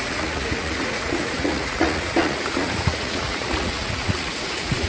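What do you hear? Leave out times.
Steady hiss of running water.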